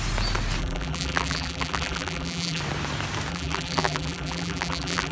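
Footsteps of a person walking along a paved path outdoors, over a steady background hiss, with a short high chirp repeating about once a second.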